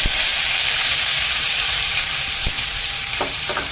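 Chopped onions hitting hot oil and cumin seeds in a nonstick kadai, setting off a steady sizzle at once. There are a couple of light knocks, and a wooden spatula starts stirring near the end.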